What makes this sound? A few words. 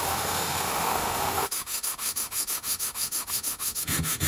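belt sander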